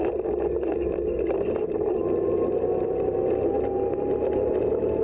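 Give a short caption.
Offroad competition car's engine running hard at speed, heard from inside the stripped cabin.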